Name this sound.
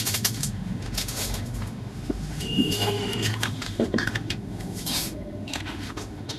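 handling noise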